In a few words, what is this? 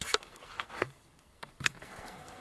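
pouring water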